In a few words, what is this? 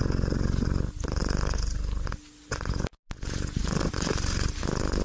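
cat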